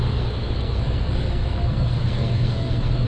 風櫃里, Penghu County - Small village
In the temple, Small village, Construction, wind